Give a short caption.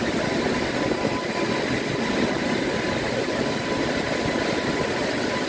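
Steady rumble and rattle of a moving freight train.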